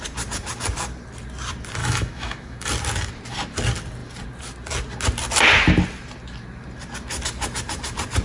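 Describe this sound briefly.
Kitchen knife cutting a whole tender jackfruit into rounds on a wooden cutting board: repeated short scraping cuts through the knobbly rind and taps of the blade on the board, with a few sharp, louder knocks.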